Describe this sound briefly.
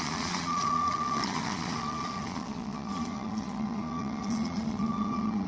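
John Deere 333G compact track loader with an MH60C mulching head running hard.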